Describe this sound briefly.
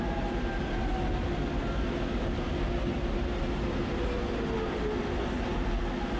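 Docklands Light Railway car running: a steady low rumble with motor whines gliding down in pitch.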